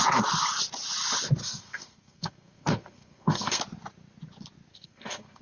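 A damp cloth rubbing over a silkscreen transfer to wipe leftover chalk ink off it, a soft scrubbing hiss that fades out after about a second and a half. Then a few light, separate taps as the screen and towel are handled on the cutting mat.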